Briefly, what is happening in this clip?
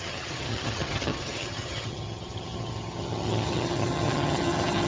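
CNC plasma cutter torch cutting 3/16-inch steel plate: a loud, steady hiss with a steady hum underneath.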